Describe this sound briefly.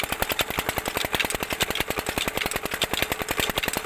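A 16 hp diesel engine running steadily as it belt-drives a tube-well pump, with a strong stream of water gushing from the outlet pipe and splashing into a concrete tank.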